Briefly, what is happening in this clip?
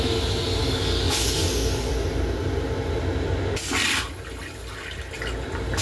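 LIRR M7 railcar toilet flushing.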